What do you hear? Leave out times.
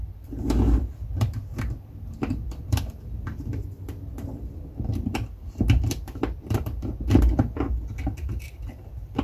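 Plastic fuse box parts being handled: irregular light clicks and taps, over a low steady hum.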